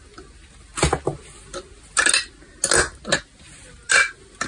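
Plastic pens clicking and tapping against a clear plastic pen holder as they are set in and handled: a string of about eight separate, irregular clicks.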